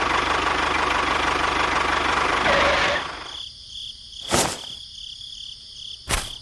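Tractor engine running steadily with a knocking rattle, which stops about three seconds in. Two short sharp knocks follow, about two seconds apart.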